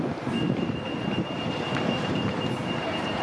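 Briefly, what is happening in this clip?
Double-decker bus coming past close by.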